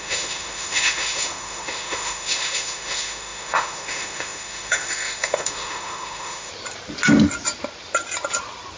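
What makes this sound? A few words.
metal clinking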